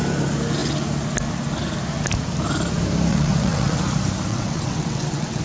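Steady low hum over a noisy rumble, with a few faint sharp clicks.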